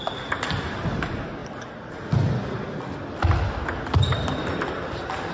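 Table tennis rally: the celluloid-type ball clicking sharply off the bats and table again and again, with heavier dull thumps every second or so and a couple of brief high squeaks from shoes on the hall floor.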